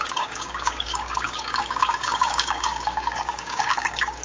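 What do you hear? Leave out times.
Broth pouring from a carton into a stainless steel saucepan.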